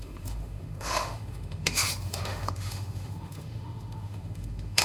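A metal spatula stirring thick chicken curry in a pan: a few short scraping strokes against the pan and a light clink, over a steady low hum.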